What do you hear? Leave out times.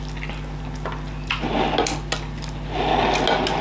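Close-up eating sounds of fufu and okra soup eaten by hand: wet squelching and smacking as the dough is pinched and dipped, chewing, and light clicks against the plates.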